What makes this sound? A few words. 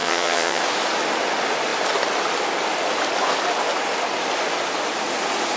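river rapids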